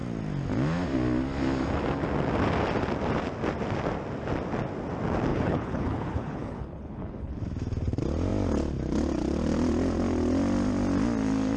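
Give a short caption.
Motocross bike engine heard from the bike itself, revving hard and backing off the throttle over and over as it is raced.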